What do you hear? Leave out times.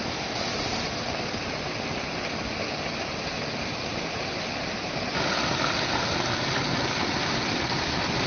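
Small waterfall cascading down a rock face.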